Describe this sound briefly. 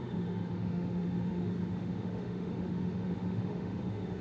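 Airliner cabin noise in flight.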